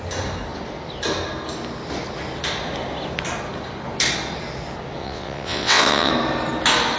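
Metal wire-panel stall gates knocking and rattling as horses are let out of their stalls, with irregular knocks and a louder scraping rattle about five and a half seconds in.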